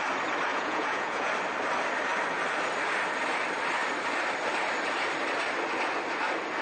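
Freight train cars rolling past, their wheels clicking in a steady rhythm of about two to three clicks a second over a continuous rolling rumble of wheels on rail.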